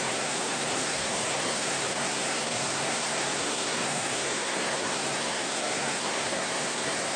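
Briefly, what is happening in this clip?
Banks of water spray nozzles drenching a car body in a water-leak test booth, a steady hiss of spray and water drumming on the bodywork.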